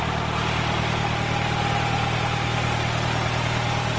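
John Deere 2010 tractor's 144 cubic inch four-cylinder LP gas engine running steadily as the tractor is driven.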